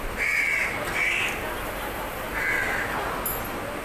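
A crow cawing faintly three times, the first two calls close together and the third more than a second later; the first is the loudest.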